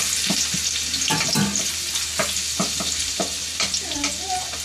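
Chopped onion and garlic sizzling in hot oil in a wok, sautéed, while a wooden spatula stirs and scrapes the pan with several short knocks against the wok.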